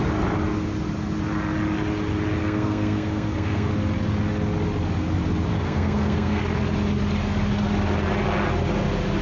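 Propeller airplane flying over: a steady engine hum with a low pitched drone that runs on without a break.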